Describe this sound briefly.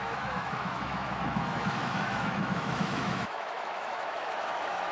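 Football stadium crowd cheering after a touchdown, a steady noise of many voices.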